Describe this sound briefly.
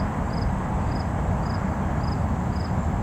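Crickets chirping.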